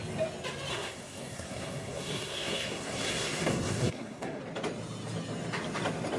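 Metal lathe turning a mild-steel truck wheel rim plate: a steady running drone with a high, intermittent squeal of the cutting tool scraping the steel. The sound changes abruptly about four seconds in, then the machining carries on.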